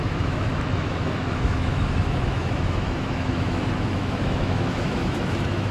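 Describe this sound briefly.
A line of tow trucks driving slowly past, their engines running with a steady low drone.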